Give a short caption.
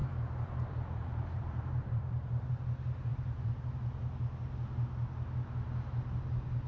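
2021 Mustang GT's 5.0 L V8 running steadily with a low rumble and no revving.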